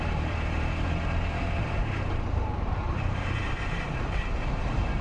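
Yamaha YBR125's single-cylinder four-stroke engine running while the motorcycle is ridden through traffic. The engine note shifts about two seconds in.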